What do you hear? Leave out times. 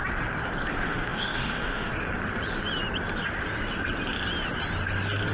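Birds calling.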